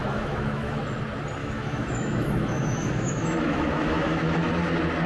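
Road traffic: motor vehicles running, with a steady engine hum that grows louder about three and a half seconds in.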